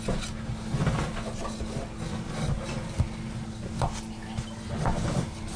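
A knife scraping around the metal centre tube of a tube pan, loosening a freshly baked fruitcake from it. In the second half, the blade knocks against the metal with several sharp clicks.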